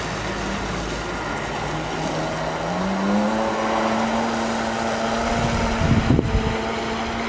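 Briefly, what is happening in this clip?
Electric motor of a radio-controlled model motor yacht running on a 6S LiPo battery.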